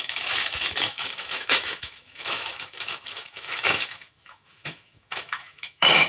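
Clear plastic wrapper crinkling as it is pulled off a TV remote, followed by a few light clicks and one loud, sharp crackle about six seconds in.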